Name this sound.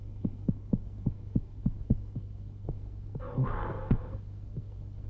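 thumps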